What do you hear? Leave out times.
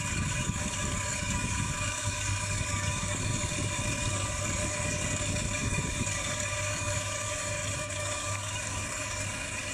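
Commercial freezer's refrigeration unit running, with compressor and condenser fan motor giving a steady hum: a low drone with several steady higher tones and fan hiss over it.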